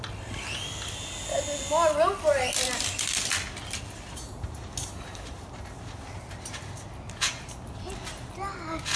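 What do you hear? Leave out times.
Toy RC helicopter's small electric motor whining.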